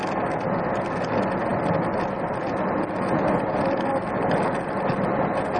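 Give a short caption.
Steady road noise inside a vehicle driving at highway speed: a constant drone of engine and tyres with a faint steady hum running through it.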